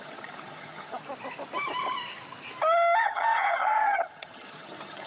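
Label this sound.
rooster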